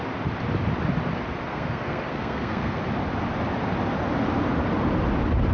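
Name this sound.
wind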